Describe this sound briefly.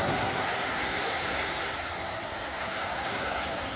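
Small waves breaking and washing up a sandy beach.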